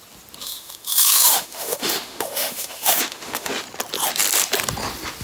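Chocolate-tipped wafer roll bitten and chewed close to the microphone: a quiet second, then one loud crunch, followed by repeated crisp crunching chews.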